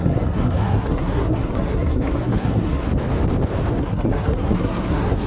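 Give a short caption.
2021 Yamaha XSR900's inline three-cylinder engine pulling.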